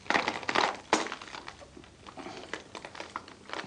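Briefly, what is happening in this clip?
Broken glass crunching and crackling under a man's bare back as another man's weight comes onto his chest.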